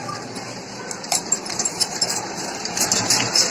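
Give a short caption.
Shiny metallic gift-wrapping paper and plastic packaging being handled and folded, crinkling and rustling with scattered sharp crackles, over a steady low background hum.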